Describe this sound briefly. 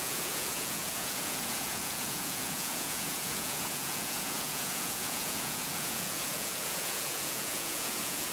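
Waterfall pouring through a natural hole in the rock, heard from close beneath the falling water: a steady, unbroken rush of splashing water.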